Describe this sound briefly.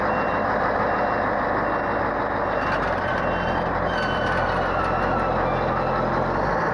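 Moxy MT40 articulated dump truck's diesel engine running steadily, with its reversing alarm beeping over it in an even, repeated on-off pattern.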